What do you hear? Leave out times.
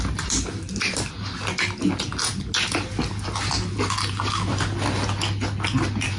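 A person eating mutton curry close to the microphone: chewing and biting into mutton chop, with many irregular, close wet clicks of the mouth and teeth.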